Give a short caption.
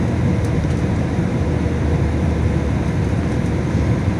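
Cabin noise of an Airbus A320-family airliner on final approach, heard from a window seat over the wing: the jet engines and rushing air make a steady, even rumble with a faint steady hum in it.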